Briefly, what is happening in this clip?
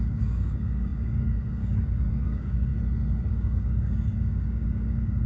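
Old hand air pump being worked by its T-handle.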